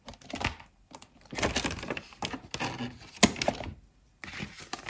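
Paper ten-euro banknotes rustling and crinkling as they are handled and laid down, in irregular soft crackles and light taps with a short break about four seconds in.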